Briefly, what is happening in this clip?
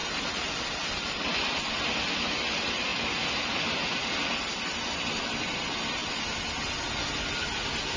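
Large vertical wood band saw running steadily while ripping a trembesi (rain tree) plank lengthwise, with a continuous loud cutting noise.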